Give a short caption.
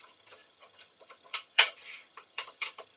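Small screws being fitted by hand into an Amiga 1000's sheet-metal top shield: irregular light metallic clicks and taps.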